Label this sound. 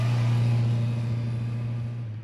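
motorcycle engine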